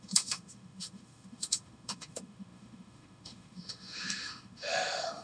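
Stack of glossy trading cards being handled and flipped through by hand: a scatter of small sharp clicks and snaps, then two longer rustling swishes about four and five seconds in.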